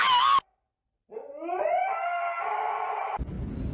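A dog howling: one long howl, rising in pitch and then held, about two seconds long, beginning just over a second in. Right at the start there is a brief loud wavering sound lasting about half a second.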